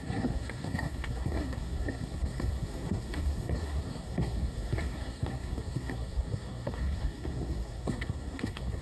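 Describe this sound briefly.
Footsteps on a hiking trail: irregular knocks and scuffs over a low rumble.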